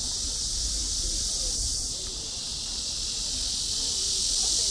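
Steady high-pitched buzzing insect chorus over a low outdoor rumble, growing a little louder near the end.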